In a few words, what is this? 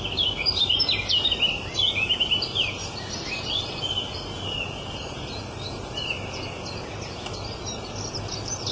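birds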